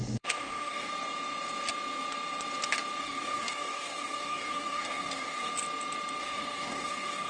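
A steady high-pitched whine, with a few light clicks about one and a half, two and a half and five and a half seconds in.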